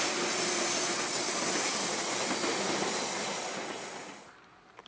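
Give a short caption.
EF200 electric locomotive hauling a long container freight train past at close range.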